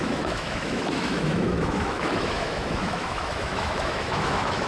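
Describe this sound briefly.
Sea waves surging and washing through channels between coastal rocks, with wind buffeting the microphone.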